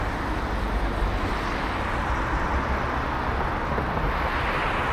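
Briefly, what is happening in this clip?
City road traffic ambience.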